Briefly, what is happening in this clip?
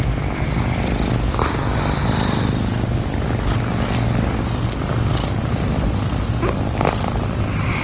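Two five-month-old kittens purring steadily right at the microphone, a faint low continuous rumble, with occasional small rustles and clicks of movement.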